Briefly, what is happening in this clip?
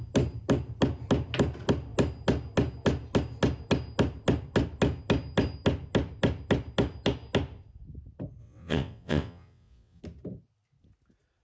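Hammer tapping a flat steel wedge into the top of a hatchet's new wooden handle to lock the head on.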